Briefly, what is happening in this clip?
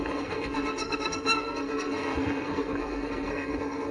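A steady, sustained drone of several held tones, the sound-design bed of the soundtrack.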